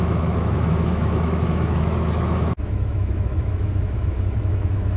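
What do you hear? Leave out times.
Diesel machinery engines heard from inside their cabs, in three cuts.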